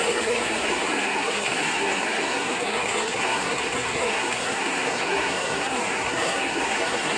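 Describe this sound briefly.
Automatic table napkin folding machine running.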